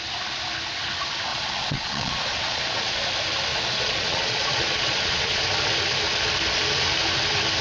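Steady rushing water noise from the aquarium, slowly growing a little louder, with one sharp click about one and a half seconds in.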